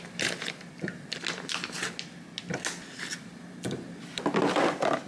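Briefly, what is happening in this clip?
Kitchen preparation sounds: hot water poured from an electric kettle into a glass measuring cup.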